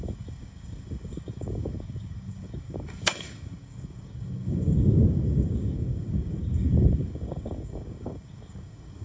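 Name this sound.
arrow impact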